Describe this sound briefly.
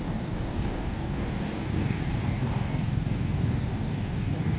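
Steady street traffic noise of motorbikes and cars passing, mostly a low rumble.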